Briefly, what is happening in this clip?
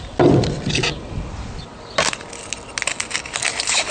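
A chef's knife cutting carrots on a wooden cutting board: irregular knocks of the blade through the vegetable onto the wood, with scraping and rubbing as the pieces and utensils are handled.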